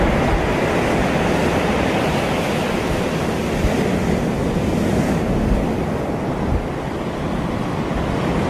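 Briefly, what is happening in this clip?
Ocean surf.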